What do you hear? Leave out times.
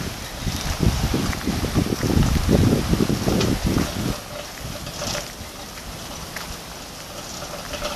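Wind buffeting the phone's microphone outdoors on a breezy coast.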